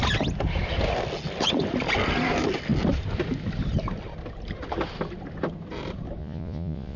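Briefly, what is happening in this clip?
Wind buffeting the microphone and water slapping against a jet ski's hull, with scattered knocks and clicks from a spinning rod and reel being worked.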